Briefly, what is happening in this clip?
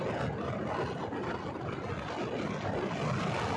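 Riding on a moving motorcycle: wind rushing over the microphone with the engine running underneath, and a few louder gusts of buffeting.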